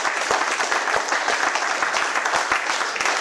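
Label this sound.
applause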